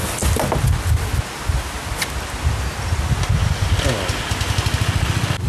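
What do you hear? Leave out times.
Tailgate of a glassfibre-bodied Reliant Fox van being unlatched and lifted open.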